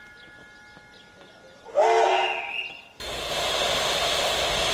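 A steam locomotive's whistle gives a short blast about two seconds in and fades off. Then a steady hiss of escaping steam from a standing steam tank locomotive takes over suddenly and lasts to the end.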